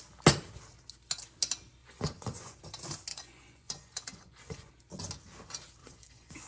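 Hands in rubber gloves mixing dough in a stainless steel bowl: irregular clicks and knocks against the metal bowl, the loudest about half a second in.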